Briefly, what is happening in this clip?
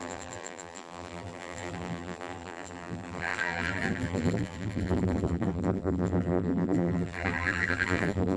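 A spinning reel's drag giving line to a hooked fish, with repeated bursts of a high buzzing whine.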